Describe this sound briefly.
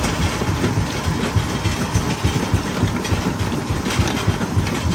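Stone jaw crusher running under load, its jaws crushing slabs and lumps of rock: a steady, heavy grinding noise that pulses quickly and evenly with the crushing strokes, mixed with the cracking of breaking stone.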